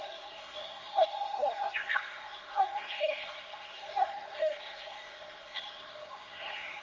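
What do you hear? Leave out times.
Birds calling.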